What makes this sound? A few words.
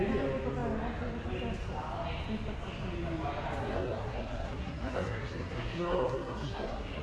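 crowd chatter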